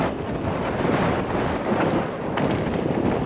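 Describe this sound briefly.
Wind rushing over the microphone and mountain-bike tyres rumbling over a dirt singletrack on a fast descent, a steady, loud rushing noise.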